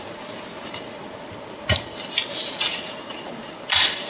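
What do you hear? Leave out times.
Handling noises from old binocular parts in gloved hands.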